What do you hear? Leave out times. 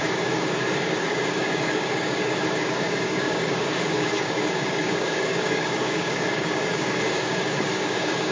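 Chicken pieces deep-frying in a pan of hot oil, a steady sizzling and bubbling, with a few light taps now and then.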